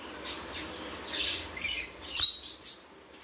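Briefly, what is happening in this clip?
Caged rainbow lorikeets making short, shrill screeches and chattering calls, repeated many times with irregular gaps.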